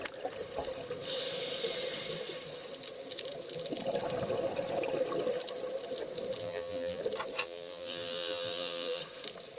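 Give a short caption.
Scuba diver's breathing heard underwater.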